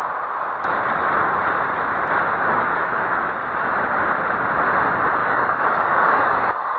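Storm wind and rough sea: a steady rush of noise. At first it is seawater from a storm surge washing across a jetty deck; about half a second in it changes abruptly to a louder rush of wind and surf in the open.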